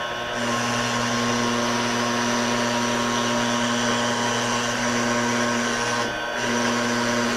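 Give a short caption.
TorqueCNC 9060 CNC router cutting sheet material with a small end mill. A steady high whine runs under lower motor tones that shift in steps as the head moves.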